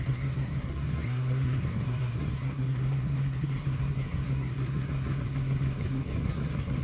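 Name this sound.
motorcycle engine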